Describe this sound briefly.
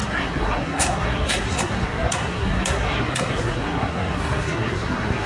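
Busy indoor hall ambience: a steady low rumble with distant, indistinct voices, and scattered sharp clicks throughout.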